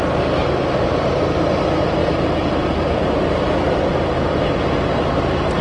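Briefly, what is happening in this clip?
Two distant GE diesel-electric locomotives working under load as they climb a grade, a steady low drone that grows slightly as the train approaches.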